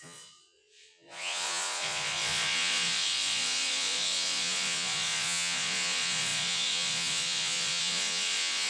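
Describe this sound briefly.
Corded electric drill running steadily at full speed as it bores down into a mirrored tabletop.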